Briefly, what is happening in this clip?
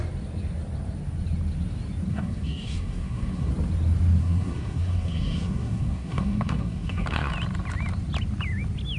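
Birds chirping in short repeated series over a steady low rumble, with a few sharp plastic clicks and a brief rustle as plastic toy wheels are pressed onto a toy truck's body.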